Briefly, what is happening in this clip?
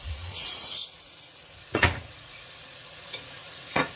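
Tap water running in a steady stream onto fruit in a stainless-steel sink, with a few sharp knocks and clatters.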